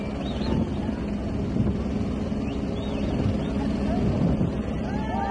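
Helicopter hovering low overhead: a steady rotor and engine drone, with people shouting over it.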